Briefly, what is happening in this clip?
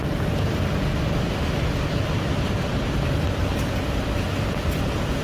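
Steady hiss of rain and tyres on a wet road, with a low rumble of passing traffic.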